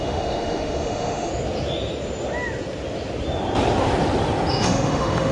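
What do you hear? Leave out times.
Birds chirping now and then in short high calls, over a steady low background noise.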